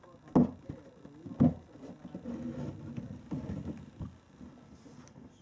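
A cat moving about inside a cardboard box under a loose lid: two sharp knocks against the box about a second apart, then a couple of seconds of scuffling as it pushes its way out under the lid.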